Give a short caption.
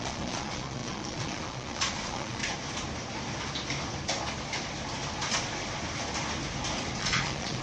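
Steady heavy thunderstorm rain, a constant hiss with many close drops ticking irregularly.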